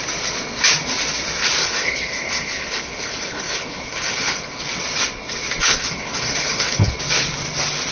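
Small cardboard box and plastic packaging of a GoPro mic adapter being opened and handled: soft rustling and scraping, with two sharp clicks, about half a second in and about five and a half seconds in.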